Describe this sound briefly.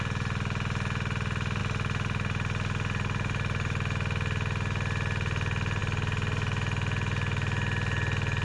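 Pasquali walking tractor's engine running steadily under load while its rotary tiller churns the soil.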